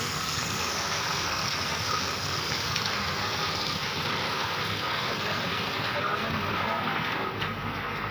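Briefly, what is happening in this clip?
Moderate rain falling steadily on a street and shop awnings, an even hiss throughout.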